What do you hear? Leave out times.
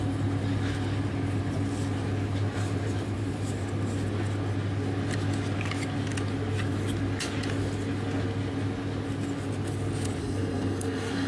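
Steady low electrical hum with a few sharp clicks scattered through it, typical of a plastic clothing tag gun being handled and fired.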